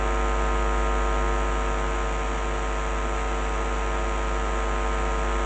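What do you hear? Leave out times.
A steady electrical hum with a faint hiss, unchanging throughout.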